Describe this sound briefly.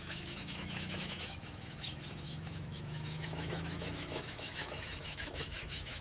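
Hand sanding with 150-grit sandpaper: quick back-and-forth strokes across the metal heating plate of an electric tyre puncture-repair vulcanizer, scouring off grime and stuck-on tube rubber.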